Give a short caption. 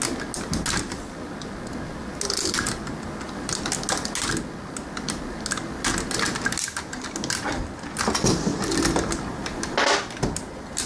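A small tool clicking and scraping against the plastic forearm panel of a Transformers Masterpiece Optimus Prime figure as the panel is pried open: irregular sharp clicks and taps throughout.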